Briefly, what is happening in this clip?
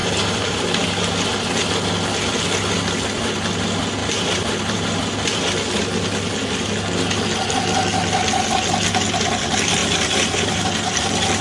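Motor-driven meat grinder running with a steady mechanical hum, its large belt pulley turning as the auger minces banana pieces.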